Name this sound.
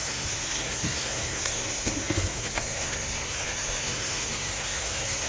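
background noise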